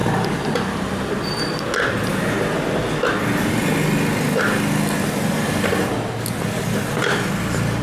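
A kitchen knife chopping down through rolled chapati onto a bamboo cutting board, one knock roughly every second and a quarter, over a steady low hum.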